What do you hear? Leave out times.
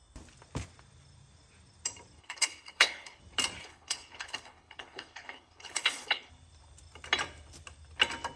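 Steel hand tools and metal parts clicking and clinking as a part is worked into place on a truck's front axle.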